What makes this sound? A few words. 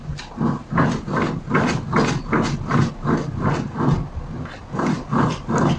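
breathing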